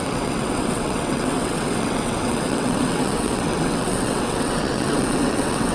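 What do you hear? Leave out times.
Blowtorch flame burning steadily with an even rushing hiss while it is played on a piece of bare metal.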